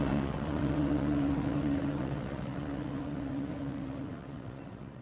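Engine of a truck-mounted water-well drilling rig running steadily, a continuous engine noise with a steady low hum through it, easing off slightly near the end.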